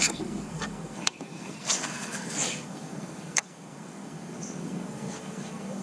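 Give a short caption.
A few sharp clicks and knocks of gear handled on a plastic kayak, over a low steady background hiss.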